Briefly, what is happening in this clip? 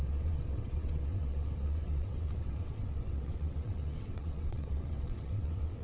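Steady low rumble of a Mercedes-Benz car driving on a snow-covered road, heard from inside the cabin: engine and tyre noise, with a few faint ticks.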